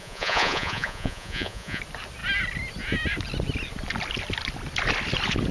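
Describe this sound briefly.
Choppy waves slapping and splashing against the hull of a plastic fishing kayak, with low wind rumble on the microphone.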